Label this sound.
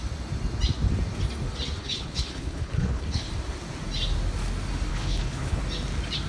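bird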